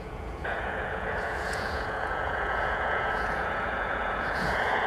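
Boeing 737 jet engines running at taxi power: a steady rushing hum with a faint constant whine.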